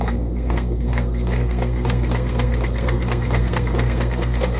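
Sears Kenmore 1802 sewing machine sewing a dense satin zigzag stitch (widest zigzag, very short stitch length). The motor runs steadily and the needle clicks rhythmically, picking up pace over the first second or two.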